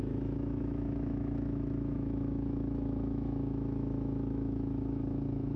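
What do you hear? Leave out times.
ATV engine running while riding a rough dirt trail, with some rattling over the ground.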